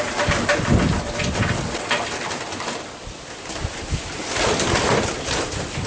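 Charcoal briquettes poured from a paper bag into a metal charcoal chimney starter, clattering and rustling, with a louder bump of the bag being handled near the end.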